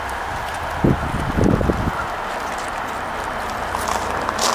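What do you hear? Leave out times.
Footsteps crunching on gravel, with a few scattered clicks.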